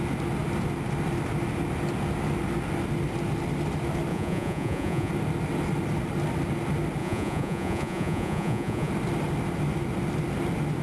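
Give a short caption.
Airbus A320's CFM56 turbofan engines running at taxi power, heard from inside the passenger cabin over the wing: a steady drone with a low hum and a higher tone.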